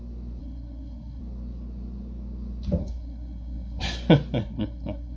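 A few short grunts with falling pitch, the loudest about four seconds in, and a breathy exhale near the end, over a steady low electrical hum.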